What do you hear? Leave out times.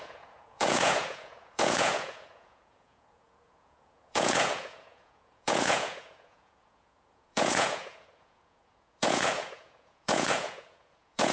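An AR-15 carbine with an 11.5-inch barrel and a Spikes Tactical Barking Spider 2 muzzle brake under a flash suppressor cover firing .223 rounds.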